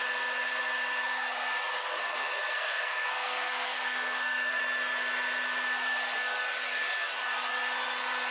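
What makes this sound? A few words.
hair dryer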